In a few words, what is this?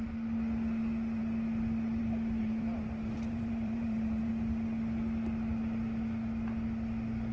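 truck engine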